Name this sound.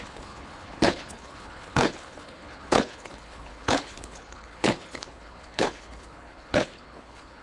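knocking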